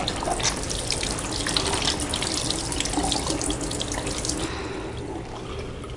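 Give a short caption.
Water running from a chrome tap and splashing over hands being washed in a sink.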